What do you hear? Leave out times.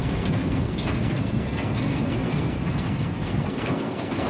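Open-top safari jeep driving on a rough dirt track, heard from inside the vehicle.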